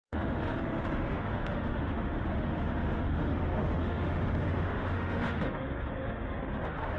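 Dashcam recording of driving in traffic: loud, steady vehicle and road rumble, heaviest in the low end, with one sharp click about five and a half seconds in. It starts and stops abruptly.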